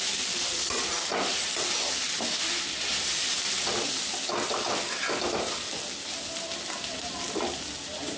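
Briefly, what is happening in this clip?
Onion and spice masala with cashews and raisins sizzling in oil in a metal kadai, stirred with a flat metal spatula that scrapes and knocks against the pan at an irregular pace.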